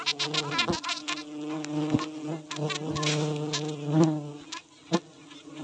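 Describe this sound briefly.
A swarm of Itama stingless bees (Heterotrigona itama) buzzing close around an opened hive, the hum rising and falling as bees fly past. The colony is being disturbed by being split. A few sharp wooden knocks come as the hive boxes are handled.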